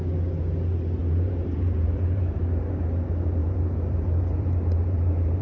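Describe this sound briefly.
Paint spray booth's ventilation fans running: a steady, loud drone with a strong low hum.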